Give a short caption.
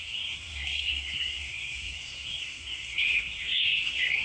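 Rapid high chirping, bird-like, runs throughout.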